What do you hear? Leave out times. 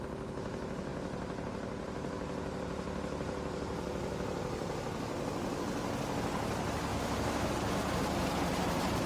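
X20 diesel locomotive's engine running with a steady note during shunting.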